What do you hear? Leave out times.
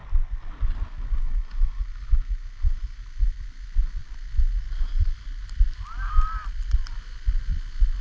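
Wind buffeting the microphone of a camera worn by a skier gliding downhill, a gusty low rumble, over a steady hiss of skis running on groomed snow.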